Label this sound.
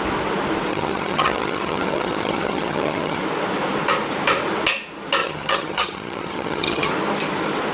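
plug handling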